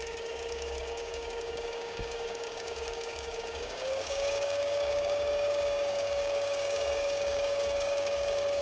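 Jaguar 555 sewing machine motor running to wind thread onto a bobbin on the bobbin winder: a steady whine that steps up in pitch and gets louder about three and a half seconds in as the machine speeds up. The bobbin is being wound to check that the thread lays on evenly after adjustment.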